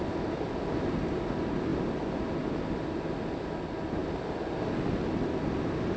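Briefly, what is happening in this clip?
Multiplex EasyStar RC plane's electric motor and pusher propeller running steadily in flight, heard from a camera on board the plane: a rush of airflow noise with a thin, steady motor whine over it.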